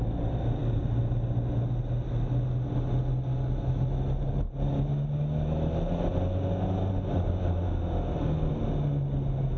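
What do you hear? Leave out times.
Car engine running under way, its note rising and falling several times as the vehicle speeds up and slows, over steady road noise.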